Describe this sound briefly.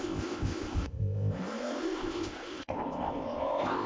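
BMW E36 engine revving in short cut-together clips.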